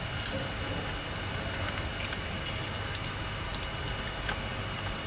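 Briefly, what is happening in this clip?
Scattered small clicks and light rattles from hands handling the opened PlayStation 4 slim's disc drive mechanism, over a steady background hiss and hum with a faint high whine.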